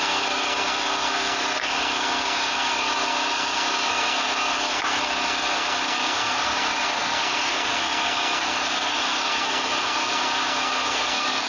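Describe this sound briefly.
Short metal clinks and knocks as a wide aluminum plate is handled and set into a horizontal bandsaw's vise, over a faint steady hiss.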